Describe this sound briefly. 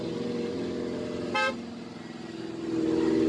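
Engines of old Suzuki Jimny off-road 4x4s running in a slow convoy.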